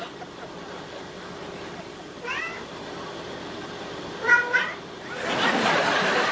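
A cat meowing twice, two short calls about two seconds apart, the second one louder. A broad murmur of background noise comes up near the end.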